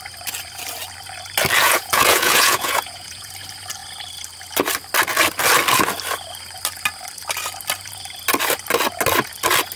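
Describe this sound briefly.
Bricklaying with a steel trowel.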